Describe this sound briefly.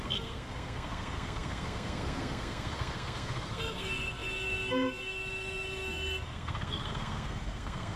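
Road traffic on a wet village road, with a steady hiss of rain and tyres and the low rumble of passing vehicles.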